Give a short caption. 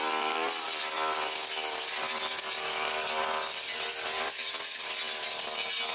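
Backpack brush cutter's small engine running hard while its blade cuts through grass and small brush, the engine pitch dipping and rising.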